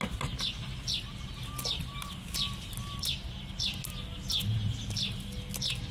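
A small bird calling over and over with short, high, falling chirps about every two-thirds of a second, with a few lower short notes in between. Two sharp clicks sound just after the start.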